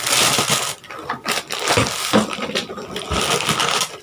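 Plastic packaging crinkling and rustling as it is pulled open and handled, densest in the first second, then in scattered softer rustles with a few small knocks that die away near the end.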